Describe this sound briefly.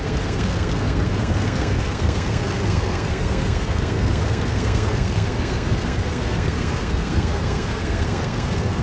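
Steady rumbling noise of a car driving on a rain-soaked road in a storm, heard from inside the cabin: tyres on the wet surface and rain on the car.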